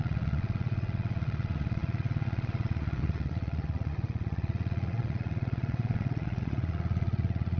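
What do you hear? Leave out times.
A few faint bird chirps over near-quiet.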